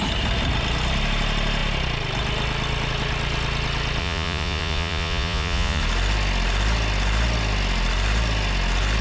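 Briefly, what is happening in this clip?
DFSK Unimo's 1357 cc three-cylinder diesel engine (QC380Q) idling with a steady diesel clatter.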